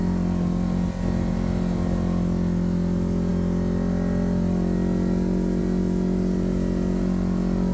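Kawasaki Teryx KRX 1000 side-by-side's parallel-twin engine running at a steady, even pitch while driving along, heard from the cab, with a brief dip about half a second in.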